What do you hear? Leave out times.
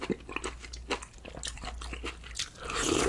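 Close-miked chewing and crunching of food, with many small clicks of the mouth. Four louder sounds stand out.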